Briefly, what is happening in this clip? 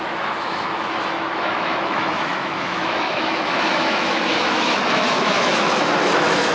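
Twin-engine Airbus A320-family jet airliner on final approach passing low overhead.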